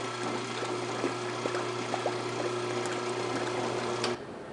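Electric pump of a fryer-oil filtrator running with a steady hum while filtered hot oil pours back into the fryer with a liquid hiss and splash. The pump cuts off suddenly about three and a half seconds in as it is switched off.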